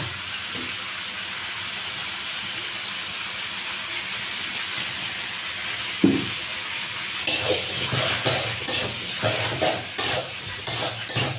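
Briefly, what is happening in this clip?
Onion and capsicum sizzling in an aluminium kadhai while a metal spatula stirs them, scraping and clicking against the pan.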